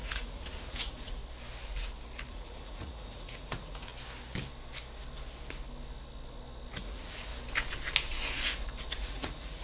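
Oracle cards being handled and shuffled: papery rustling and light taps, busiest about seven and a half seconds in.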